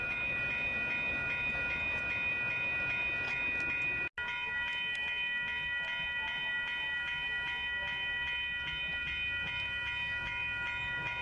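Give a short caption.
Railroad grade-crossing warning bell ringing steadily and rapidly.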